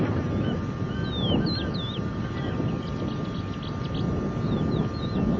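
Small birds chirping and whistling over a steady low outdoor rumble, with quick curling whistles and short chirps scattered through.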